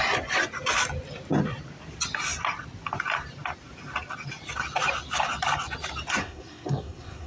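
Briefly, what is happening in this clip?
Irregular scraping, rubbing and small clicks of hands working on an Oster blender's open plastic base and motor, as the motor is seated on its rubber shock mounts and its screws are driven in.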